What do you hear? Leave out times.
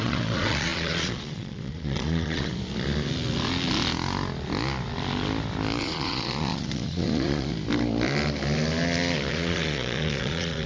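Several motocross dirt bikes racing past on a dirt track, their engines revving up and down, with the pitch rising and falling as bikes come and go.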